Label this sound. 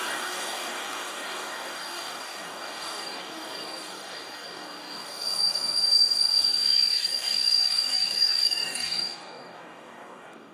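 train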